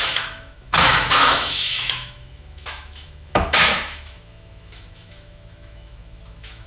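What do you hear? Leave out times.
Pneumatic 3/16-inch rivet gun setting rivets in an aluminium frame.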